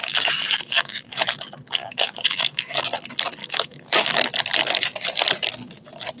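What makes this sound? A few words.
plastic wrapper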